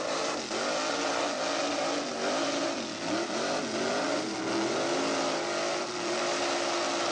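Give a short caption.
Mega mud truck doing a burnout: the engine is held at high revs, with repeated brief dips and climbs in pitch, over a steady hiss of spinning tyres.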